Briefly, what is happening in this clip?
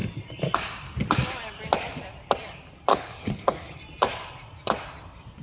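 Wood being chopped with a hand-held blade.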